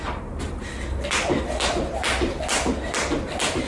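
Skipping with a jump rope: sharp slaps of the cord against the floor with each turn, together with light shoe landings, at a steady pace of about two a second.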